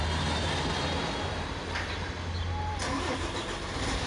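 Steady low rumble of a running vehicle engine, with a brief low thump near the end.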